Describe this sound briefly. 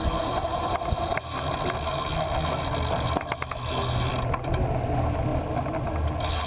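Bicycle being ridden over paving, heard through a camera mounted on the bike: a steady rumble and rattle with several sharp knocks as it rolls over bumps and kerb edges. Road traffic runs alongside.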